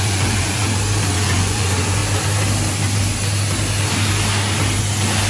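Pressure washer running: a steady low hum from the machine under an even hiss of the water jet spraying a plastic car bumper.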